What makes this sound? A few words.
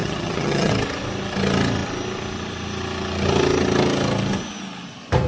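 jigsaw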